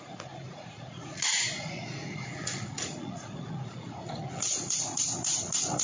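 Gas hob's spark igniter clicking about seven times in quick succession, roughly four clicks a second, as the burner knob is turned to light the burner. A single sharp knock comes earlier, about a second in.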